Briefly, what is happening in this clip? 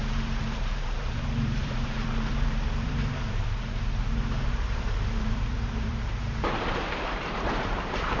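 Jeep engine running at low speed, its pitch wavering up and down with the throttle under a steady hiss, heard from inside the cab.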